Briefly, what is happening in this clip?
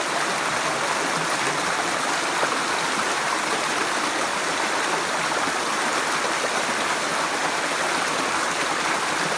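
Shallow forest creek flowing steadily: an even rush of running water with no change in level.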